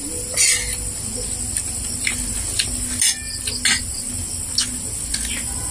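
Scattered light clicks of a spoon and dishes knocking on plates during a meal, over a steady high buzz of insects.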